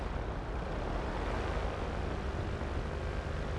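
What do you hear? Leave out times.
Paramotor engine and propeller running steadily in flight, with heavy wind rumble on the microphone.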